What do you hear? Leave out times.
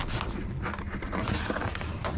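Irregular clicks, taps and scraping from fingers pushing a cable under a car's plastic interior trim, close to the microphone.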